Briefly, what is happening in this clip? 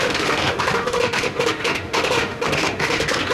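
Shvetsov ASh-82T 14-cylinder radial engine of an Il-14T running loud and steady on a ground run.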